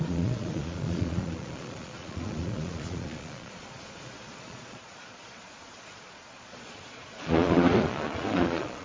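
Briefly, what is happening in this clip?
Thunderstorm.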